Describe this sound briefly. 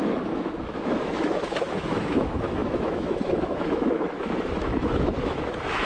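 Wind buffeting a skier's body-worn camera microphone, with skis running over groomed piste snow.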